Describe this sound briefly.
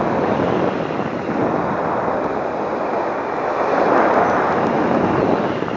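Airflow rushing over the microphone of a camera held out on a selfie stick in flight under a tandem paraglider.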